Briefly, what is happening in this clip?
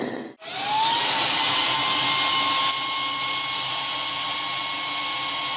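Small bladeless Tesla (boundary-layer) turbine spinning at high speed. First there is a loud rushing hiss of the driving flow with a whine.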